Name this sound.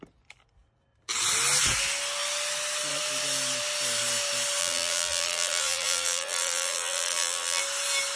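angle grinder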